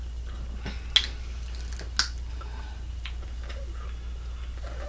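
Small clicks and soft squishy sounds of hands pulling apart and peeling boiled shellfish, with two sharper clicks about a second and two seconds in, over a steady low hum.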